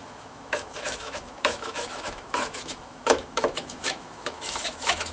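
Dry-rotted deck wood being scraped and picked away with a hand tool: irregular short rasping scrapes, with a few stronger strokes.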